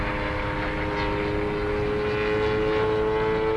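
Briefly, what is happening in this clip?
Gas-powered 3W 70 R2 inline twin-cylinder two-stroke model-aircraft engine and propeller running in flight on a large RC warbird model.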